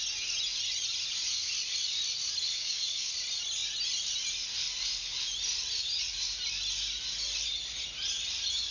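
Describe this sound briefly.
A flock of wild parrots screeching and chattering in a treetop: a dense, unbroken din of shrill calls.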